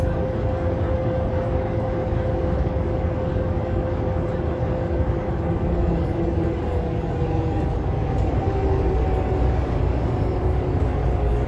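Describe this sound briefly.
Scania K320UA articulated city bus running along the road, heard from inside the cabin: steady engine and drivetrain drone over road rumble.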